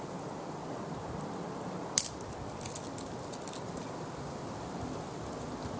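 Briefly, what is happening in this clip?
Small dry twigs snapping as they are broken by hand.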